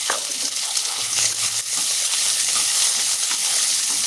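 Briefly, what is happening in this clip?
Onions frying in hot oil, a steady sizzling hiss with the odd small tick.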